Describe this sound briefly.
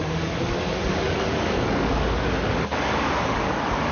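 Road traffic on a city street.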